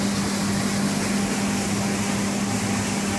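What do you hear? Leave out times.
Wood chip hammer mill running steadily while grinding chips fed in by a belt conveyor: a loud, even machine hum with a strong low tone under a constant hiss.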